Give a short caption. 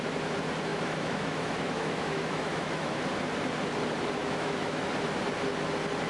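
Cummins ISL9 inline-six diesel of a 2012 Gillig Low Floor bus running steadily under way, heard from inside the passenger cabin with road noise. A steady tone runs through it, and the engine note does not rise or fall.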